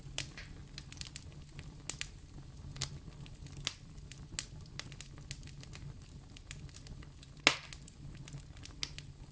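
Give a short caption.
Wood campfire burning, crackling steadily with many small snaps and four much louder pops.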